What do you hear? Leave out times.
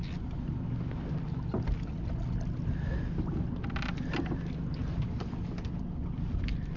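Boat's Yamaha 150 outboard motor running steadily at idle.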